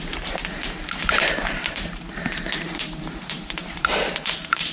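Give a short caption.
Crinkling and rustling of stiff material being handled, with many irregular sharp clicks and crackles.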